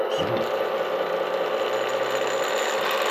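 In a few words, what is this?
hydraulic pump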